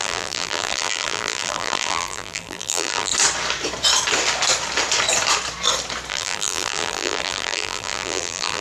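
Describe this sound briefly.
Crunchy spicy Oishi snacks being bitten and chewed close to the microphone, a dense, irregular run of crunches, with some rustling of the plastic snack packets.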